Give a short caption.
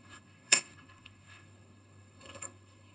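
A paintbrush being set down and handled against a watercolour palette tray.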